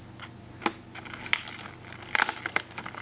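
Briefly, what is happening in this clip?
Thin plastic clamshell packaging of strawberries crinkling and crackling as it is handled and opened, with many sharp clicks and snaps.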